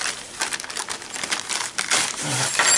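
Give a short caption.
Plastic poly mailer crinkling and rustling as it is handled and opened, with the papers and card inside rustling as they are slid out.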